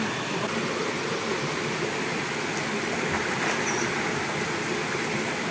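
Steady rushing of a small waterfall cascading over rocks into a pool, with a short vocal exclamation at the very start.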